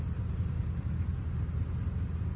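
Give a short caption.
Bulldozer's heavy diesel engine running steadily under load.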